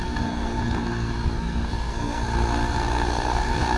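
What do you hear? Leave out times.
Motorcycle engine heard from on board while it is ridden hard around a track, the revs climbing and dropping several times through shifts and corners. A rushing hiss comes and goes in stretches.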